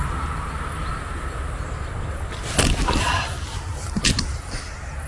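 Two sharp snaps about a second and a half apart from a fishing line pulled hard on a lure snagged in a tree, the sound of the line breaking off and the bait being lost. A steady low rumble runs beneath.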